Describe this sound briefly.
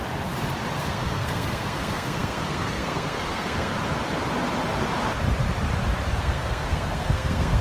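Wind buffeting the microphone in gusts, with surf breaking on the beach behind.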